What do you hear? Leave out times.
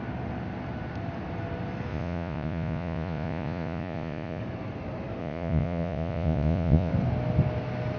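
Distant diesel freight locomotives approaching: a steady low rumble.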